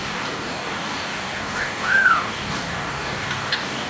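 Male Eclectus parrot giving one short whistle that rises and falls in pitch, about one and a half seconds in, over a steady hiss of rain.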